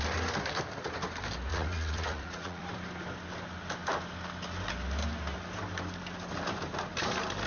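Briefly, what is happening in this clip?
An old car body crumpling under a hydraulic car crusher's descending steel lid: many sharp cracks, creaks and glass breaking over the steady hum of the machine.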